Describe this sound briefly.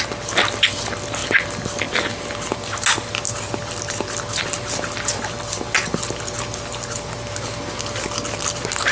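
Cairn terrier mother licking her wet, just-born puppy: a string of short, wet licking and smacking sounds at irregular intervals, over a faint steady hum.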